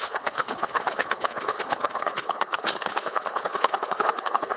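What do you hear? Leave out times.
Skateboard wheels rolling fast over stone paving slabs: a dense, rapid rattle of clicks, with a few sharper knocks of the board now and then.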